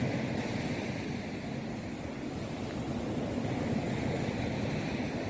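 Sea surf: small waves breaking and washing up a pebbly beach, a steady rushing wash.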